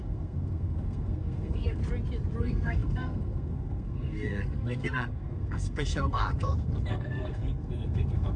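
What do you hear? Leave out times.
Car driving along a road, heard from inside the cabin: a steady low road and engine rumble.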